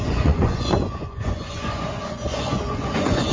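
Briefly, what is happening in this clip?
Double-stack intermodal well cars rolling past: a steady rumble of wheels on rail, broken by irregular clicks as wheels cross rail joints.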